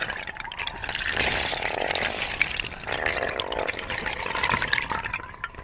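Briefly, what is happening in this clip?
Underwater spearfishing on a dusky grouper.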